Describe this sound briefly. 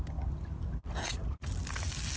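Loud, steady sizzling hiss of seafood and liquid cooking on a fire-heated stone slab, with a low rumble underneath.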